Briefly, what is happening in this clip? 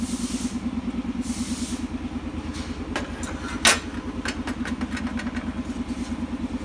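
An engine idling steadily with an even low pulsing. Over it, stainless exhaust pipe sections clink and knock as they are handled.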